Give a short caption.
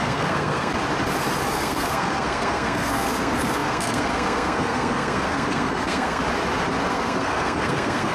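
Steady mechanical din of cotton-spinning mill machinery running, with light clicks here and there.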